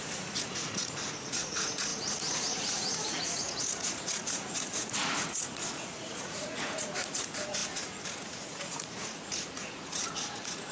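Scissors snipping through colored paper folded into four layers, cutting out a circle: a run of faint, irregular cuts, one firmer snip about four and a half seconds in.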